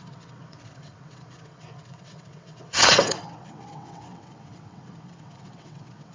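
A single shot from a Reximex Accura pre-charged pneumatic air rifle, a sharp crack about two and a half seconds in, followed a fraction of a second later by a smaller second crack.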